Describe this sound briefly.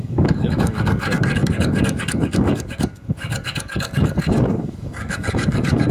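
A hand file rasping back and forth over the rusty steel crankshaft of a Briggs & Stratton Intek engine, filing the rust off in quick strokes. It pauses briefly a few times.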